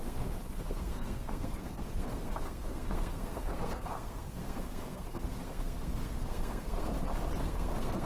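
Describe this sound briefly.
Toyota 4Runner creeping down a rocky, washed-out dirt trail: a low steady engine note under tyres crunching over gravel and rock. Irregular knocks and rattles come as the truck goes over bumps.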